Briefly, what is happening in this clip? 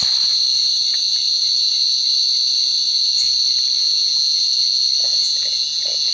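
A chorus of night insects, one steady shrill drone.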